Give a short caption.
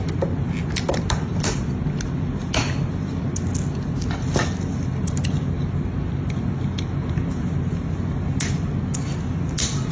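Small sharp clicks and taps of plastic figure parts and a metal pin tool being handled, scattered irregularly, as the leg of an Ocular Max Stellarus toy robot is opened to get at its knee-slider springs. A steady low hum sits under them.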